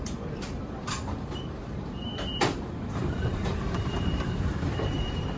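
Beijing Subway Line 10 train standing at a platform with a steady low cabin rumble; its sliding doors open, with a loud clunk about two and a half seconds in and short high beeps repeating after it.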